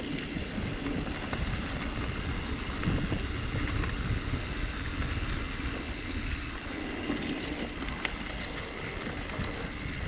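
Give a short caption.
Mountain bike ride on a dirt trail: tyres rolling over dirt and stones, with rattles and knocks from the bike over a heavy rumble of wind and motion on the camera microphone.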